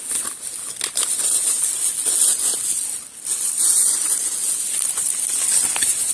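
Footsteps crunching on dry leaves and gravel, with irregular crackles and a few sharper clicks.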